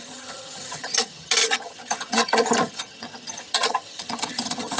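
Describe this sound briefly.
Metal clinks and knocks of tools and parts as a cast-iron York bench vise is dismantled.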